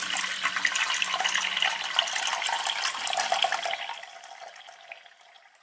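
Water trickling and splashing from a thin clear plastic tube into a small tank. The flow dies away over the last two seconds.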